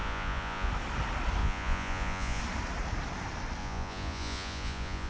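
Street ambience on a wet road: a steady hiss of traffic and tyres on wet pavement, with wind rumbling on the microphone.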